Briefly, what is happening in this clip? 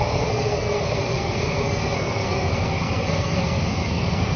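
Steady running noise heard inside a Kawasaki–CRRC Qingdao Sifang CT251 metro car moving along the line: a heavy low rumble of wheels on rail with a hiss over it.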